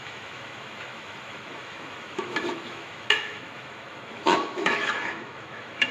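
Slotted metal spatula scraping and knocking against a metal pot as shredded vegetables and chicken are stir-fried, over a steady sizzle from the oil. The scrapes and knocks begin about two seconds in and come several times.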